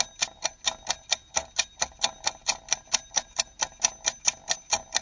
20180403 Kitchen timer
clockwork, clock, kitchen, tension, mechanical, timer, ticks, tic, tac, ticking, tick-tock, time, onesoundperday2018